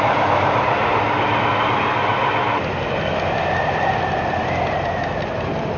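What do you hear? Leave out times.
Fishing launch's engine running steadily with a fine, even rhythm.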